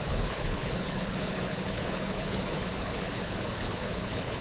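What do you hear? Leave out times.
Steady room hum and hiss, like a fan running, with a few faint clicks.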